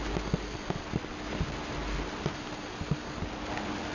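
A sheet of paper being handled, giving a few scattered crinkles and ticks over a steady low hiss.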